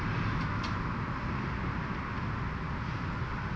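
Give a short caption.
Steady background ambience.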